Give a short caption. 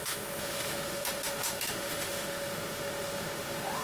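Cookware handling while pork ribs deep-fry in oil.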